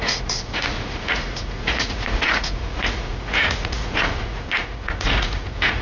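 Footsteps of someone walking at an even pace, a short scuffing step about every half second.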